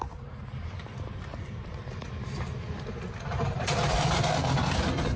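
A steady low rumble, then from about three and a half seconds in, loud irregular rustling noise on the phone's microphone as the phone is handled and swung around.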